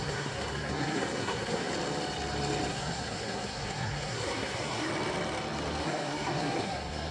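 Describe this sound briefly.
Old red tractor's engine running at low speed as the tractor creeps forward to be loaded onto a flatbed trailer.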